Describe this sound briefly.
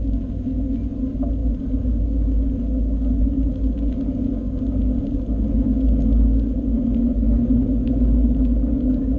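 Riding sound of a mountain bike on the move: a steady droning hum over a constant low rumble.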